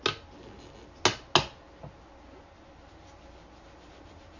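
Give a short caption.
Microfiber cloth rubbing compound-polish over the clear-coated pewter body of a scale model car, a faint steady scrubbing, the work of taking oxidized haze off the clear coat.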